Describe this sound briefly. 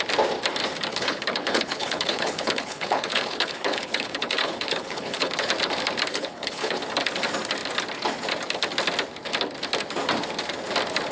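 Hailstorm: hail and heavy rain pelting a wooden deck and window glass, a dense, steady patter of countless small impacts.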